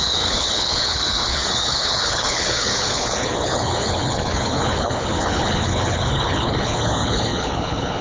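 WLtoys V929 Beetle mini quadcopter's motors and propellers whining as it lifts off from the water. The pitch wavers as the throttle changes, there is a single click a little past the middle, and the whine grows quieter near the end.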